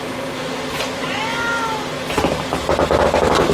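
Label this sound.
cat toy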